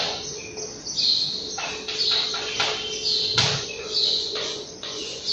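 Chalk writing on a blackboard: a run of short scratching strokes and taps as words are written, mixed with repeated short high chirps. A faint steady hum sits underneath.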